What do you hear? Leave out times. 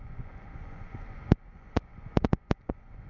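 A putter striking a golf ball on a wet green, among about a dozen scattered sharp taps, over a steady hiss of wind and rain on the microphone.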